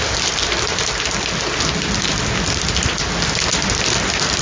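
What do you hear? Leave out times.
Steady rain during a thunderstorm, with many individual drops striking close by as sharp ticks over a continuous hiss.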